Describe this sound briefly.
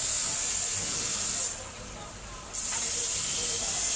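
Water from a hose spraying onto a wooden cutting board and the fish on it, a steady hiss.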